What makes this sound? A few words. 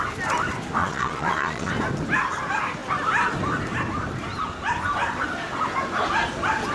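dog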